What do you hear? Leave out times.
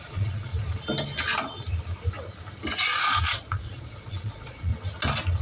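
Cooking at an aluminium pan: a utensil stirring wet leafy greens.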